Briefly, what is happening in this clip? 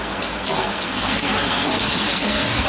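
Sewing machine running, a steady low hum with irregular clacks and knocks from its mechanism.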